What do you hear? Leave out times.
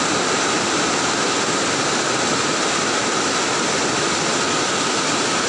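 Turbulent floodwater rushing and churning, a steady loud rush of water that does not let up.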